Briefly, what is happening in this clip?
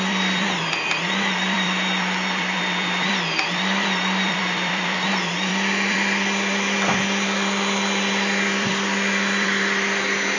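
Hydraulic torque pump starting up and running with a steady hum, driving a hydraulic torque wrench that is tightening a nut on a BOP spool flange.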